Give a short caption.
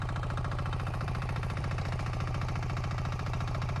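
Diesel engine of a Grillo 11500 walk-behind motor hoe running steadily, loud, with a fast, even pulse.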